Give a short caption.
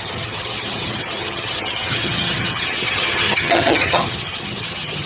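Semi-automatic hair clip assembly machine running.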